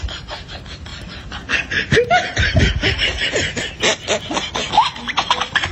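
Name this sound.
laughter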